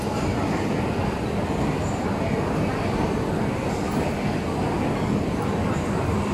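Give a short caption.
Steady rumble of a moving shopping-mall escalator, with a background of crowd chatter.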